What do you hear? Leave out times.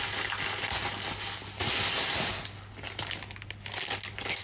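Mail packaging being opened by hand: crinkling and rustling of wrapping.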